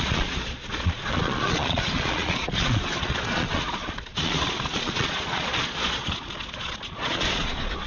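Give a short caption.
Plastic produce bags and packaging crinkling and rustling steadily as a gloved hand rummages through bagged vegetables and cardboard boxes.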